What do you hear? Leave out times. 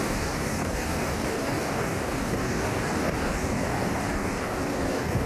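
Rough seas breaking over a bulk carrier's bulwark and washing across its deck, with wind on the microphone: a steady rush of water and wind.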